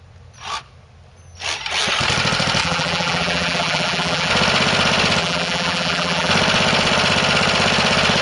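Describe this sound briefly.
Cordless drill spun in a few short bursts on the lawnmower engine's top to crank it.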